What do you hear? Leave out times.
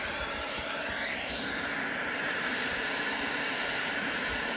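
Kemper 2000 W electric weed burner running: its fan blows hot air through the nozzle with a steady rushing hiss like a hair dryer.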